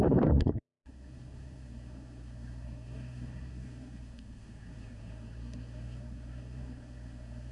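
A loud voice cut off abruptly within the first second, followed by a steady low hum made of a few even, constant tones.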